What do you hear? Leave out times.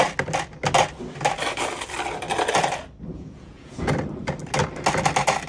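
Marbles clattering as they are dropped by the handful into a plastic cup, in four bursts of rattling with short gaps between. The marbles are loading the counterweight cup of a cardboard pulley lift.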